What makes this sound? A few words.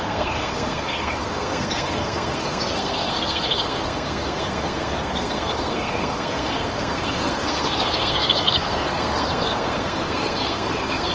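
songbird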